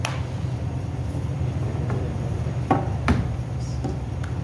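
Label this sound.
clinking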